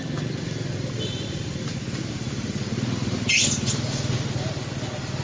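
Steady low engine rumble, like a motor vehicle running. About three seconds in comes a short, sharp high squeal that trails into a thin high whistle for about a second.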